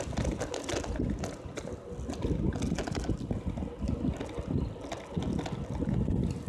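Wind buffeting the microphone of a bicycle-mounted camera while riding, an uneven low rumble with a few sharp knocks.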